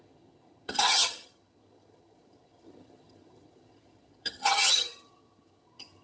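A spatula scraping against cookware twice, two short rasping scrapes about three seconds apart as the stir-fry is scooped out, with a light click near the end.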